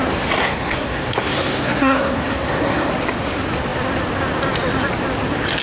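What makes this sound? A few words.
insect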